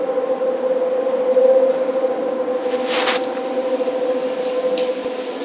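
Subway train in the underground station, giving a steady whine over a low rumble, with a short hiss about two and a half seconds in.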